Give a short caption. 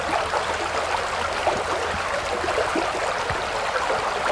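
Steady rushing and trickling of a running stream.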